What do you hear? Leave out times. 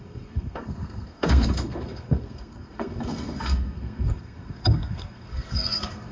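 Scattered knocks and creaks.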